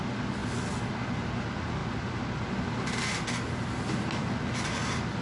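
A steady low hum, with a few brief rustles and one sharp click a little past the middle.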